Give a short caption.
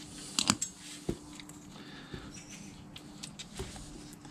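Magnetic engine-oil drain plug on a KTM 690 Enduro R being unscrewed by hand, with a few sharp metal clicks as it comes free.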